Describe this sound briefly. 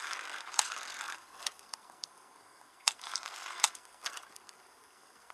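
A small solar-powered model boat's propeller churning and splashing the water in a rain barrel in a series of short bursts, with a few sharp clicks among them.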